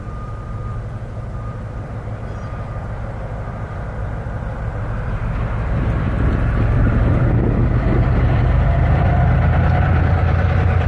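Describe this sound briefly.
Morristown & Erie diesel switcher locomotive running under power as it approaches and passes with one passenger coach.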